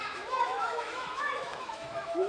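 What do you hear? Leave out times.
Many schoolchildren chattering and calling out at once, their voices overlapping.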